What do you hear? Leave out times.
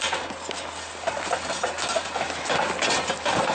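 Wooden handcart with large iron-rimmed spoked wheels being pushed over rough forest ground: an irregular clatter and knocking of wood and iron.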